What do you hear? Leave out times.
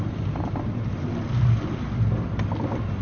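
Galeon 400 Fly's twin Volvo Penta D6 diesels running at idle, a low steady rumble, as the boat manoeuvres slowly off its berth.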